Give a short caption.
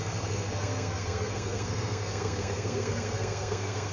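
Tap water running steadily into a ceramic sink basin filling with soapy water.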